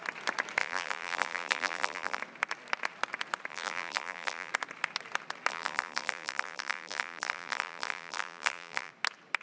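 Crowd applauding, with many sharp claps close by. The general applause dies down in the second half, leaving separate claps.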